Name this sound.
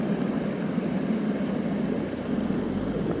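river water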